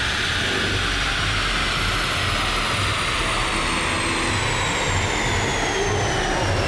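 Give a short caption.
A chassis dyno's roller and a BMW 135i's driveline spinning down after a power run: a high whine falling slowly and steadily in pitch, over a low rumble.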